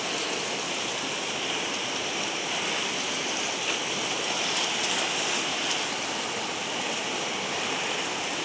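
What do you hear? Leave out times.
Steady rush of a fast, flood-swollen river's current, with some wind on the microphone.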